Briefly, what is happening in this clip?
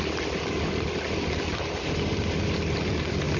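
Heavy rain heard from a moving motorbike: a steady hiss of rain and tyres on the wet road, with the motorbike's low hum beneath.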